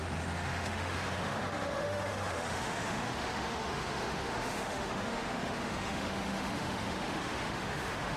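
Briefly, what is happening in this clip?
Steady city street traffic noise.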